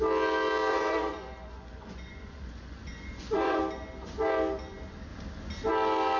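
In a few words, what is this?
train horn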